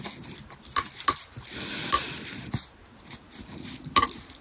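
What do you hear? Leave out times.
Round ink blending tool rubbing and dabbing ink over a small paper print on a cutting mat, distressing it to look old: faint, irregular scratchy swishes and light taps.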